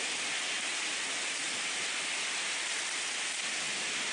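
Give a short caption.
Heavy thunderstorm rain pouring down in a steady, dense hiss.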